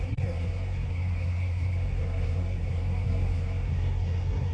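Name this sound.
backhoe engine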